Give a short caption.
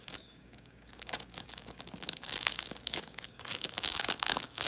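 Plastic packaging being torn open and crinkled by hand as a DVD is unwrapped.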